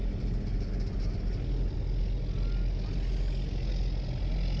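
A fishing boat's engine running steadily, a continuous low hum with wind and sea noise over it.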